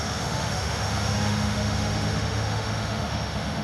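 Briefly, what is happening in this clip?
Low, steady engine noise of semi trucks' diesel engines idling.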